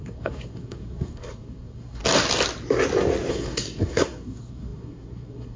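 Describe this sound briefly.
Plastic packing material crinkling and rustling as a book is lifted out of a cardboard shipping box. A few scattered crackles come first.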